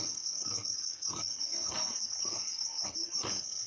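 Large tailor's shears snipping along the edge of khaki cotton uniform cloth, soft repeated cuts about twice a second, with a couple of sharp clicks near the end as the shears lift off the table. A cricket chirps steadily and high-pitched throughout, the most prominent sound.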